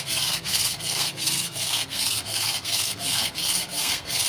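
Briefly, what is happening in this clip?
Abrasive paper on a hand-held sanding block rubbed back and forth over an engine block's deck surface, cleaning the head-gasket face.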